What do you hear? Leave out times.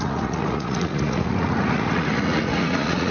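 Tracked armoured vehicle driving, its engine running loud and steady under load as it crosses a barricade of tyres and wire.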